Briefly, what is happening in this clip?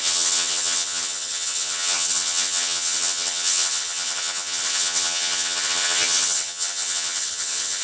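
Stick welder's arc crackling steadily as it lays a bead on the steel pin-holder plate of a tractor grader blade.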